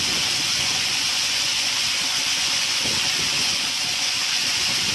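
A stream of water pouring from a tank inlet pipe and splashing steadily onto the water surface inside a storage tank as it fills.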